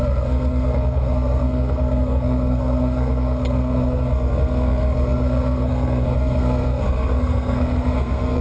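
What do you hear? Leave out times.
Single-engine propeller airplane in cruise, its piston engine and propeller making a loud, steady drone heard from inside the cabin.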